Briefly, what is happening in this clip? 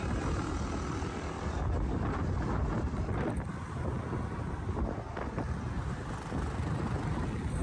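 Riding on the back of a motorcycle in city traffic: the bike's engine running under a steady wash of road and traffic noise.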